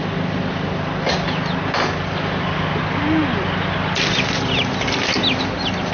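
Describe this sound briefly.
Young chickens cheeping and clucking in short calls scattered throughout, with a few sharp knocks, over a steady low hum.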